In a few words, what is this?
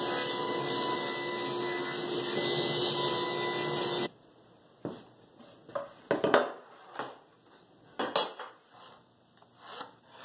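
circular saw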